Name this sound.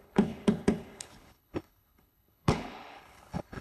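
dent repair hammer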